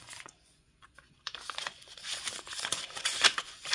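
Paper rustling and crinkling as it is handled, in light irregular crackles that start about one and a half seconds in.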